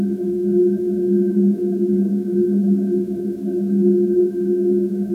Klondike Park Pipe, Augusta, Missouri, USA - Klondike Park Pipe
Recording of the drone from the Labadie Energy Center power plant captured by contact mics attached to the coupling on the end of a 3 foot in diameter steel pipe abandoned in the woods in Klondike Park.
11 December, ~11:00